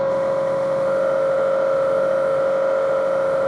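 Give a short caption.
Compressed-air spray gun hissing steadily as it sprays thinned cap plastic (Baldiez-type vinyl in acetone) over silicone moulds.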